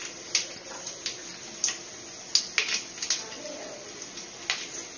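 Mustard seeds and urad dal in hot sesame oil beginning to splutter: scattered sharp pops at irregular spacing, a few a second, over a faint sizzle.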